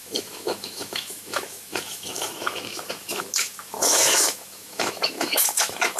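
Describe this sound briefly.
Utensils clicking and scraping against a dish.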